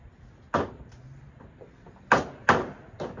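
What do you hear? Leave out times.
Hammer blows on a plastic shelving unit being assembled, knocking its parts together. About twenty sharp knocks, irregularly spaced and often in quick pairs or threes.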